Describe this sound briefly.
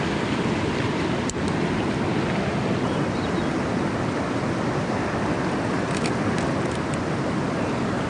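Steady rush of a fast-flowing river, with a few faint clicks scattered through.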